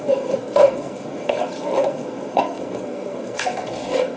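Wooden spoon scraping thick refried beans out of a tin can, with three sharp knocks of the spoon against the can among softer wet scraping.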